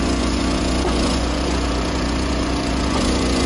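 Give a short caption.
An engine running steadily.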